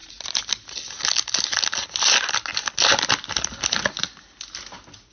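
Wrapper of a trading card pack crinkling and tearing as it is ripped open and the cards are pulled out. The crackling stops about four seconds in.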